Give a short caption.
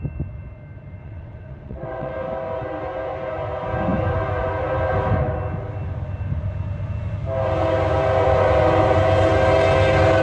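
CN freight locomotive's horn sounding a series of long blasts and one short blast, growing louder as the train approaches.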